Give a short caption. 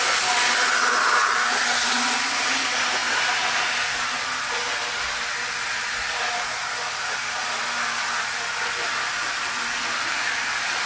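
HO scale model locomotive running along the track.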